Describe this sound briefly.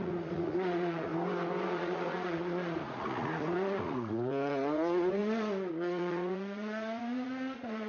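Rally car engine revving hard.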